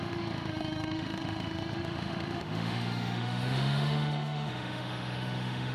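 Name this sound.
tractor engine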